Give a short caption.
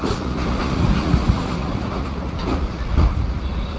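Passenger train running on the North Borneo Railway, crossing a steel truss bridge.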